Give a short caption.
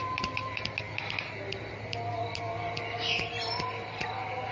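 Rose-ringed parakeet making soft chirps.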